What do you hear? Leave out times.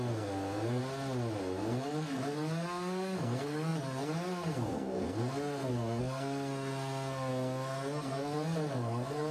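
Two-stroke chainsaw cutting into a trembesi root.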